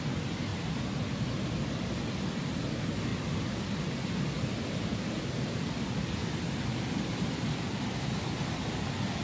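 Steady rush of a muddy river in flood, swollen by storm rain, as a constant even roar of water with no break.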